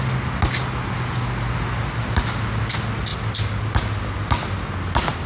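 A basketball being dribbled on an outdoor hard court: about ten sharp bounces at an uneven pace, the first one the loudest. A faint steady low hum runs underneath.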